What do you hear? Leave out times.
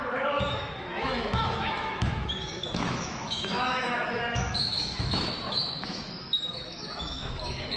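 A basketball bouncing on a hardwood gym floor with irregular thuds, under shouting voices of players, coaches and spectators that echo around the gym.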